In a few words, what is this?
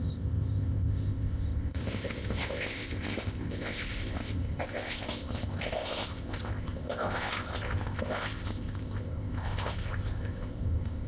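water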